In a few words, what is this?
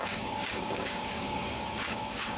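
clicks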